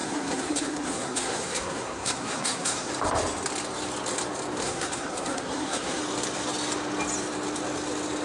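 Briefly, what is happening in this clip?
Heavy-duty face lathe running with a steady mechanical hum.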